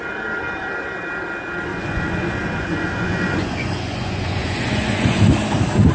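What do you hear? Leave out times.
Cars driving over the rails at a railroad grade crossing.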